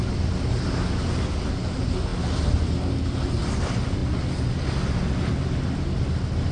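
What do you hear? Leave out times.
Steady low drone of a large catamaran ferry's engines under way, mixed with wind buffeting the microphone and the wash of choppy water.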